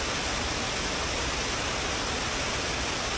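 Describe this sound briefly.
Steady rushing of a tall mountain waterfall in spate, an even hiss of falling water with no distinct events.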